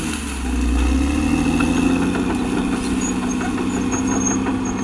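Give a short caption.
Caterpillar D6R XL crawler bulldozer's diesel engine running under load, its pitch dropping and climbing back several times as the load changes.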